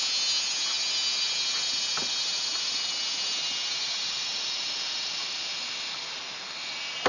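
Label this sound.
insects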